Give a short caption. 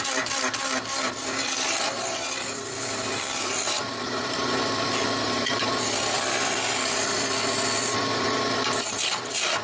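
Wood lathe running with a steady motor hum while a hand-held chisel cuts the spinning wooden spindle blank, a scraping, rasping cut that grows and fades as the tool is pressed in and eased off.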